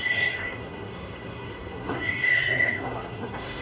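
Red Persian cat meowing twice: a short rising-and-falling meow, then a longer, louder one about two seconds in.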